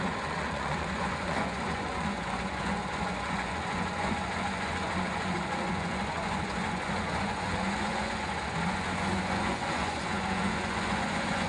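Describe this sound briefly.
Praga V3S trial truck's diesel engine running at low revs as the truck crawls through deep mud.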